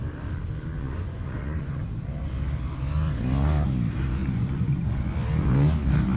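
Motocross dirt bike engine revving hard as the bike comes closer and climbs past, getting louder from about two and a half seconds in, its pitch rising and falling with the throttle over a steady rumble of other bikes further off.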